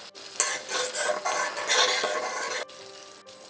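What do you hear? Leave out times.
A run of short kitchen sounds: a steel ladle stirring and scraping thick kadhi in a stainless-steel kadai, with sharp clicks and knocks of kitchenware in between.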